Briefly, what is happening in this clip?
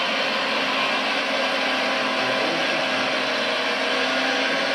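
Scale RC Liebherr R956 excavator by Premacon working its boom and bucket: a steady whirr from its hydraulic pump and motors, blended with the model's sound-module engine noise.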